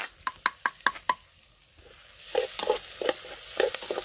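A spoon stirring and scraping greens frying in a blackened metal pan. A quick run of sharp taps comes first. About two and a half seconds in, a steady sizzle starts under repeated scraping strokes of the spoon against the pan.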